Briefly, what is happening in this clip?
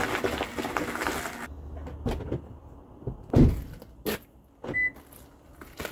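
Household handling noises.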